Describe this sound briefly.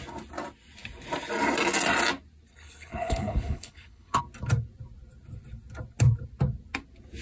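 Small metallic clicks and scraping as a braided metal hose fitting is handled and threaded by hand onto a chrome T-valve under a toilet tank, with irregular pauses between sounds.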